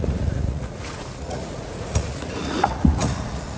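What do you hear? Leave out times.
Several scattered clinks and knocks of metal altar vessels being handled and set down on the altar during the purification of the vessels after communion, a few ringing briefly. Under them runs a low steady rumble.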